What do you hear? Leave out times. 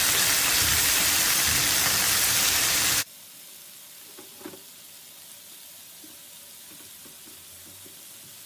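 Chicken breast pieces sizzling in hot oil in a frying pan, a loud, even hiss.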